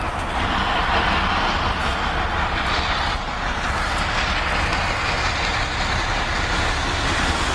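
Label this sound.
steam train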